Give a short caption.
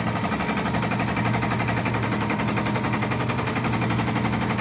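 Diesel fuel-injection pump test bench running a single-cylinder PF-type injection pump, with a fast, even rattle of the pump injecting through the bench's test nozzle during a delivery test.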